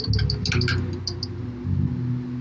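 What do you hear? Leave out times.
Scattered soft clicks and small smacks from a person signing and silently mouthing words, over a faint low rumble.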